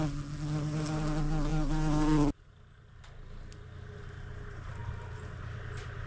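A flying insect, fly-like, buzzing close by in a steady, slightly wavering drone. The buzz cuts off abruptly about two seconds in, leaving a much quieter background with a few faint clicks.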